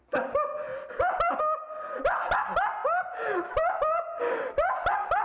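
A young man laughing in quick repeated bursts with his hand over his mouth, short voiced gasps and snickers several times a second.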